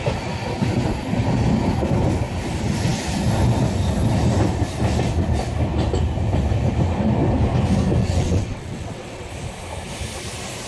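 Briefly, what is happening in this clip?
Passenger train running along the track, heard close up from the open side of a moving coach: a steady rushing rumble with wheels clattering over rail joints.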